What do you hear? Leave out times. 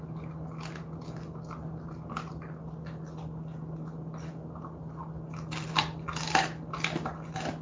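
A Jindo dog chewing and crunching a dried chicken foot.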